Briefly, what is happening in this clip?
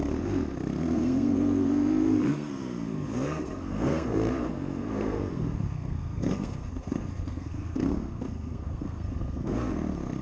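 Motocross dirt bike engine revving hard and easing off again and again while being ridden around a dirt track, its pitch climbing and dropping with each burst of throttle.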